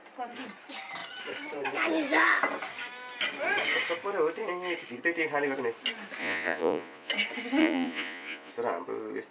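Children's voices talking and calling out, with a metal spoon clinking against a steel bowl.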